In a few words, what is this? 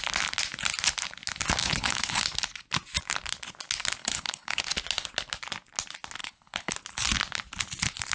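packaging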